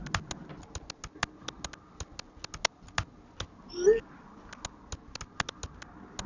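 Typing on a computer keyboard: a run of irregular, quick keystroke clicks. About three and a half seconds in there is a short rising chirp.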